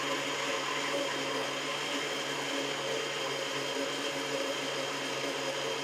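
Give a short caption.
Countertop blender running steadily, blending a liquid milk mixture of condensed milk, evaporated milk and cream, with an even motor whine.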